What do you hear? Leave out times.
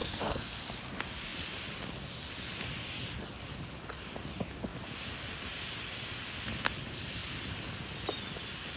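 Food sizzling in a frying pan: a steady hiss with a few small clicks and pops.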